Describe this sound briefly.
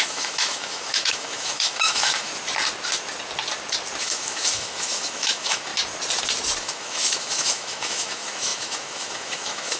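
Handling noise of a kit motor's shaft in its orange plastic base: small plastic clicks and rubbing as the loosely fitted shaft is turned and moved in its holes.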